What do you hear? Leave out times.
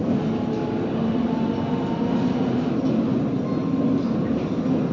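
VMZ-52981 trolleybus heard from inside the passenger cabin while driving, over a steady rumble from the body and road.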